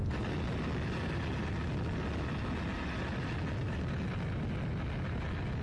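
Small boat's motor running steadily under way, with wind rushing over the microphone; the hiss brightens about a third of a second in.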